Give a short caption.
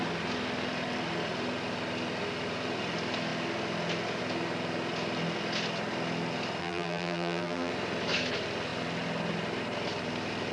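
Walk-behind rotary lawn mower's small gasoline engine starting up and running steadily, with a few sharp cracks of rocks struck by the blade and flung out.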